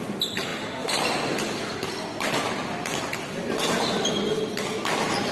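Badminton doubles rally: rackets striking the shuttlecock in a quick exchange, several sharp hits roughly a second apart, with short shoe squeaks on the court floor between them.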